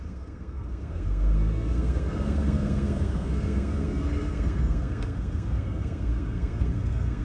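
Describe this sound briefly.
Bus engine and road noise heard from inside the cabin.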